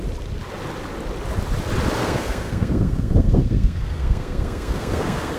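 Small sea waves breaking and washing up a shingle beach of rounded pebbles, one wash swelling and fading about one and a half seconds in. Wind buffets the microphone, a steady low rumble under the surf.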